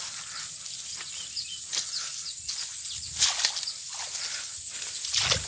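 Footsteps through tall grass, with the stalks swishing and rustling against legs in irregular strides; a couple of louder swishes come about three and a half and five and a half seconds in.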